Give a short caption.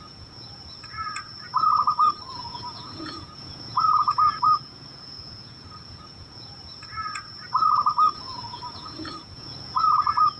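Zebra dove (perkutut) cooing.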